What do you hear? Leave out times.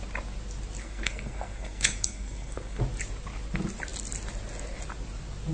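A person chewing and smacking their lips while eating fufu and egusi soup, heard close up as faint, irregular mouth clicks and smacks.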